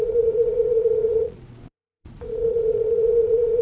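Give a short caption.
Telephone ringback tone from a smartphone on speakerphone while an outgoing call rings.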